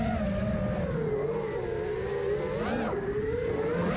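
Brushless motors and propellers of an iFlight Nazgul Evoque F5 FPV quadcopter whining, the pitch wavering with throttle and sweeping up sharply about three seconds in, heard from the onboard camera with wind rumbling on its microphone.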